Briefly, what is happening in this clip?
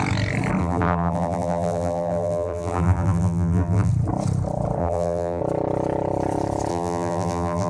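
Motorcycle engine running while being ridden, a steady drone whose pitch slowly rises and falls with the throttle.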